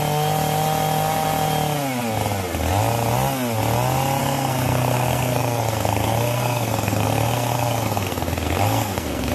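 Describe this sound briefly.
Stihl 660 chainsaw's big two-stroke engine running at high revs.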